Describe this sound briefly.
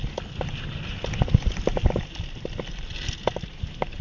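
Mountain bike riding fast down a dirt flow trail: the bike clatters and knocks over bumps and loose ground, irregular rattles again and again, over a steady low rumble of tyres and rushing air.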